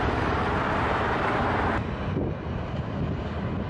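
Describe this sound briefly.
Steady road traffic mixed with a Seoul Subway Line 4 train running over a steel arch bridge, with a low steady hum under a loud even hiss.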